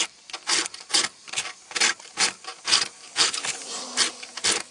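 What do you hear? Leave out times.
Round chainsaw file in a file holder being pushed forward across the cutters of a Stihl .325 chain held in a vise, sharpening them.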